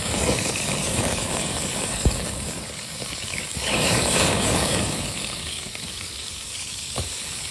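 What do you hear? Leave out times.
Steak sizzling as it sears in hot oil in a titanium frying pan held over an open fire, with the oil flaring into flames in the pan.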